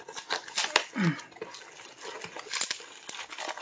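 A stubborn cardboard mailing box and its plastic packing tape being pulled and torn open by hand: irregular crackling, crinkling and tearing with many short snaps.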